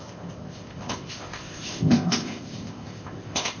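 Clothes hangers clicking and clattering as garments are handled and hung on a fitting-room door, with a sharp click about a second in and another near the end.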